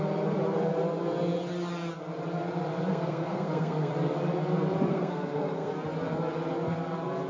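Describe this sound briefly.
Several two-stroke underbone race motorcycles of the 116 cc standard class racing, their engines revving hard and overlapping, rising and falling in pitch as the bikes accelerate, shift and pass.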